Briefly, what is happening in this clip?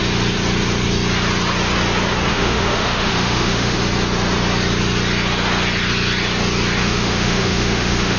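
Pressure washer running steadily, its motor humming under the hiss of the high-pressure water jet spraying against a plastic IBC tote.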